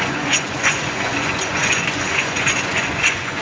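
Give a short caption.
Automatic glass-bottle washing machine running with a steady mechanical hum.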